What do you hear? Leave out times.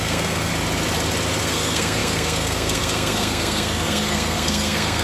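Tractor and forage chopper running steadily while chopping hay: a constant, low engine drone with a dense rushing hiss over it.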